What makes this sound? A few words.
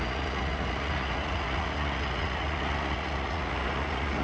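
diesel locomotive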